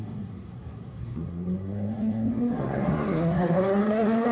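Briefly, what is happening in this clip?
BMW S1000RR superbike inline-four engines accelerating hard through the gears, the note climbing and dropping back at each upshift.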